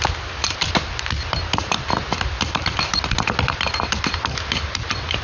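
Branches of a fallen tree cracking and snapping in quick, irregular succession as they are broken off, starting just after the beginning.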